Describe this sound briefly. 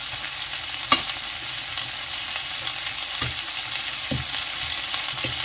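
Pork and curry paste sizzling in a nonstick frying pan while a wooden spatula stirs and scrapes through it.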